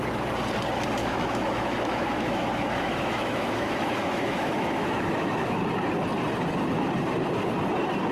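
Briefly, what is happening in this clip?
Small-scale live-steam train running, its passenger cars' wheels rumbling and clattering along the rails.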